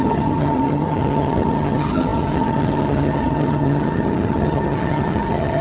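SMRT C151 metro train pulling into an underground platform and slowing to a stop, with a low rumble and a steady whine. A second, lower whine joins near the end.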